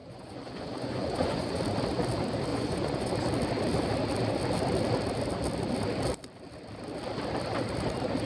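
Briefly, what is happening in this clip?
Wind rushing over the microphone of a camera mounted on a racing bicycle at speed, swelling and falling, with several brief sudden dips.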